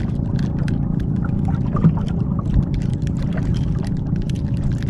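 Water lapping and splashing against the hull of a small boat, with many quick little slaps and ticks over a steady low rumble.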